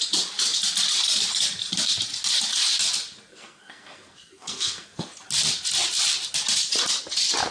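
Soft Coated Wheaten Terrier in an excited greeting: a rapid jumble of scrabbling, snuffling and small yips, with a lull of about a second midway.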